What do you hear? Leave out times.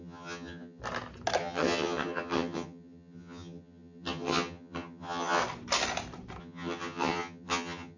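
Small hard plastic containers and boxes clattering and knocking against a clear plastic storage box as they are packed into it, in irregular clacks.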